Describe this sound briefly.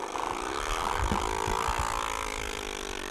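Homemade bicycle 'exhaust' made from a plastic Rồng Đỏ energy-drink bottle with a brake cable fed into it, rattled by the rear wheel as the pedal is cranked by hand, giving a loud, rapid buzzing rattle meant to imitate a motorbike's loud exhaust. It starts suddenly and sinks a little in pitch as the wheel slows.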